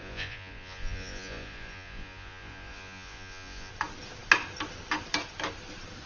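Metal spoon clinking and scraping against a frying pan while stirring chopped garlic in hot oil: a few single clinks early, then a quicker run of clinks in the second half.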